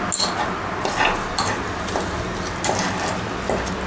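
Two metal forks pulling apart cooked pork on a wooden cutting board: a handful of light, irregular clicks as the tines tap together and against the board, with soft scraping between.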